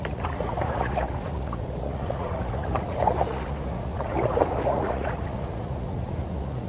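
Steady low rumble of river water and wind on the camera microphone, with scattered short crackles and clicks, the loudest about three and four and a half seconds in.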